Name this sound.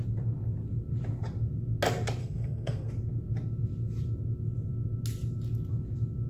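handling clatter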